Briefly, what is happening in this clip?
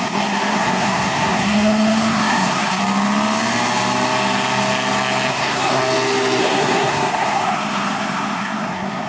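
Kolb Firestar 2 ultralight's Yamaha Phazer 80 hp engine and propeller at full power on the takeoff roll and climb-out, the pitch rising as it accelerates.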